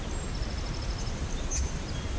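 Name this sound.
songbirds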